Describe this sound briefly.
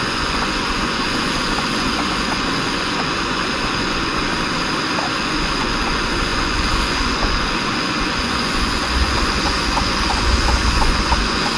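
Cheap screw-on gas canister stove burning under a pot, a steady, noisy hissing roar of the flame.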